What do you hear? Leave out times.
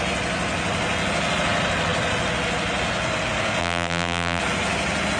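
Heavy diesel engines running hard and steady, their pitch drifting slightly up and down: a loaded truck straining to climb out of soft dirt while a crawler excavator tows it on a cable.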